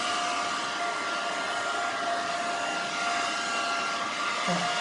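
Handheld hair dryer running steadily: an even rush of blown air with a steady whine from its motor.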